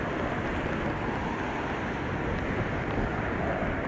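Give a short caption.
Jet airliner engines on approach, a steady rushing noise, with strong wind buffeting the microphone.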